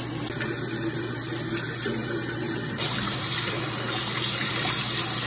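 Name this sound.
water tap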